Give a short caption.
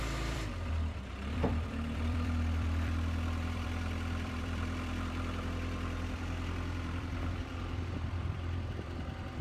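JCB Robot 170 skid steer's diesel engine running throughout, its note rising and falling unevenly.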